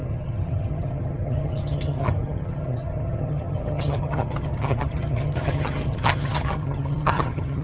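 Low, steady outdoor rumble with faint bird chirps; in the second half a string of sharp clicks and crackles as a burning tinder bundle is handled and dropped into a small metal stove.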